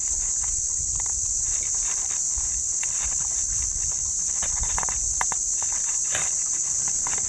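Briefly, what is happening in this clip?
Insects droning steadily at a high pitch.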